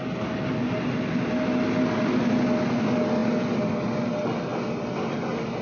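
Electric locomotive hauling a container freight train past at speed: a loud, steady rumble of wheels on rail, with a steady hum over it that stops about four and a half seconds in as the container wagons roll by.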